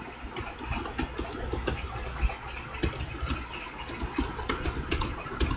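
Computer keyboard typing: irregular key clicks, several a second, as code is entered.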